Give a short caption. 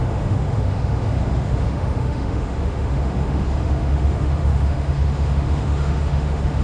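Bulbuls calling at a decoy cage.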